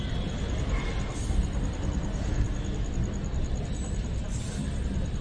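Passenger train running past on the tracks: a steady rumble of wheels on rails.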